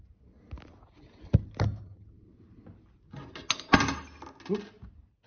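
Claw hammer knocking a retaining pin home into a steel differential case: a couple of sharp knocks, then a louder cluster of metallic strikes with a brief high ring about four seconds in.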